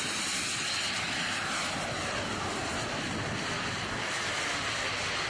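Turbine engines of two giant-scale RC Viper Jet models, each rated at 19 kg of thrust, making a loud, steady rushing jet noise with a faint falling whine as the pair flies by in formation.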